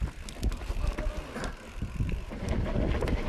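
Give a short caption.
Mountain bike riding fast down a dirt singletrack: tyres on dirt and the bike rattling over bumps with many sharp clicks and knocks, with wind buffeting the camera microphone.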